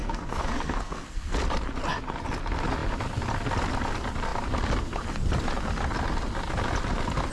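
Mountain bikes on a gravel trail: tyre crunch, rattling knocks from the bikes and a heavy rumble of wind on the microphone.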